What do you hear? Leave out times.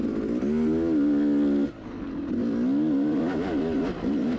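Yamaha YZ250X 250 cc two-stroke single-cylinder engine under load, its pitch rising and falling again and again as the throttle is opened and rolled off. There are brief throttle cuts.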